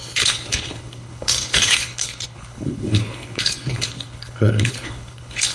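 Plastic VEX construction-set parts clicking and clattering as they are handled and fitted together by hand: a string of sharp, irregular clicks.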